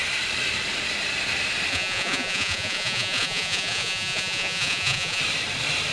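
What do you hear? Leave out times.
Battery-powered TrackMaster toy train motor whirring steadily, with gear and wheel clatter on plastic track.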